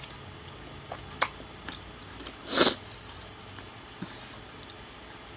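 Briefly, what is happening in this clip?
Close-up eating of ramen noodles: quiet chewing and mouth sounds.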